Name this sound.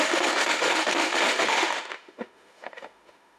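raffle chips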